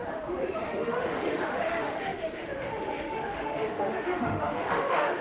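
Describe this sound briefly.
Many students' voices talking over one another in a classroom: a steady, indistinct murmur of overlapping chatter.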